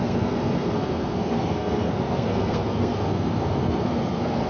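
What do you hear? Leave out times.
Cabin ride noise of a 2012 Gillig Low Floor transit bus on the move: a steady drivetrain and road rumble.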